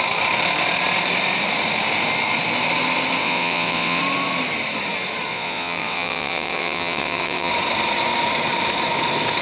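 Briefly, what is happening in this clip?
Detroit Diesel Series 50 engine of a 1996 Nova Bus RTS transit bus idling while the bus stands still, under a steady high whine. A few sliding tones rise and fall over it.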